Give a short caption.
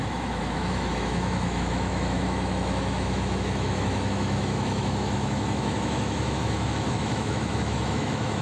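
Scania 113M 320's 11-litre straight-six diesel engine running under a heavy load, heard from inside the cab.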